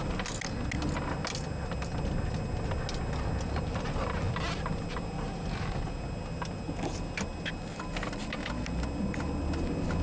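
Low, steady engine and road rumble heard inside the cab of a 2004 Chevrolet Silverado with a 5.3-litre V8 while driving, with scattered light, sharp clicks and jingles, most in the first two seconds and a few near the end.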